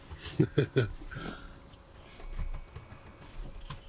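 A short wordless voice sound about half a second in, followed by faint handling noises as a test probe is worked into the back of a wiring connector, with a sharp click near the end.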